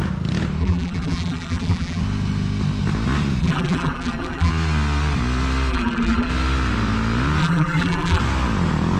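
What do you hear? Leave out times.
Dirt bike engines revving up and down as riders work the throttle.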